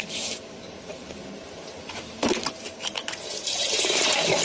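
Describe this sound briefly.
Workshop sounds of hand-building.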